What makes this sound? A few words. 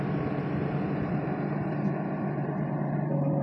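excavator engine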